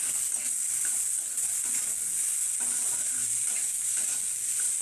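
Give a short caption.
Potato and eggplant cubes sizzling in hot mustard oil in a kadai.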